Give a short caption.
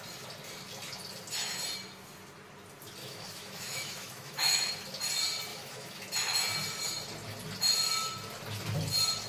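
A stainless-steel vessel clinking and ringing as it is handled.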